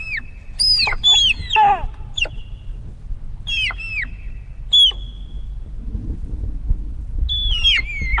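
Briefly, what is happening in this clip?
Dybowski's sika deer hinds calling.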